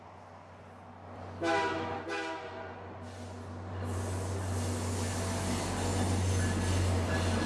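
VIA Rail F40PH-2D diesel locomotive horn sounding two short blasts about one and a half seconds in. Then the engine drone and wheel noise of the approaching locomotives grow steadily louder.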